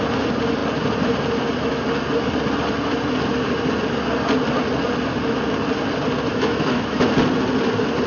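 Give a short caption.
Small engine of a rail motorcar (speeder) running steadily as it travels along the track, a constant drone with a few faint clicks.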